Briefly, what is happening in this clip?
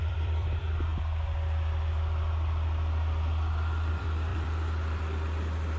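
Farm tractor's diesel engine running steadily under load with a strong low drone, as it drives its cage wheels and rotary tiller through deep mud.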